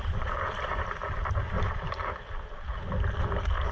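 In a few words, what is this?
kayak paddle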